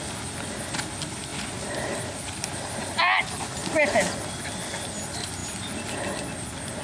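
Two short, high, wavering animal cries about half a second apart, the second sliding down in pitch, over a faint, steady background.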